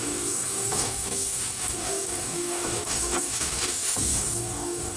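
Pancakes sizzling on a hot griddle pan, with a silicone spatula scraping and tapping against the pan a few times as it lifts them.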